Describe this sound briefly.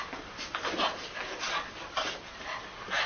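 A small dog play-fighting with a cat.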